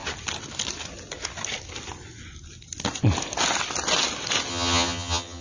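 Dry leaves and twigs rustling and crackling, with a few sharper snaps about three to four and a half seconds in, as wild pak wan (Melientha suavis) shoots are picked by hand in the undergrowth.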